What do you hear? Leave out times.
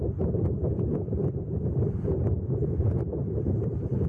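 Wind buffeting the microphone in gusts, a rough low rumble.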